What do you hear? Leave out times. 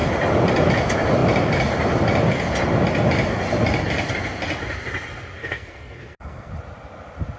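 Long container freight train crossing a steel girder railway bridge over a river, its wheels running on the rails.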